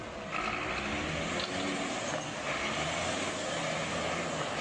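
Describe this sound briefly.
Flatbed crane lorry's diesel engine running as it drives and manoeuvres, its pitch shifting up and down as the revs change, under a steady noisy rush.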